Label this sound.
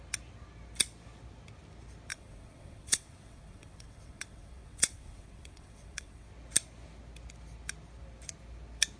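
folding knife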